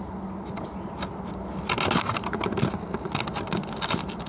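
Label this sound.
clicks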